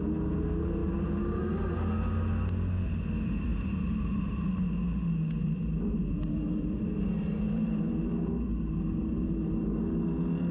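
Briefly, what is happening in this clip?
1999–2004 Ford Mustang race car heard on board at racing speed, its engine pitch climbing and dropping repeatedly with throttle and gear changes.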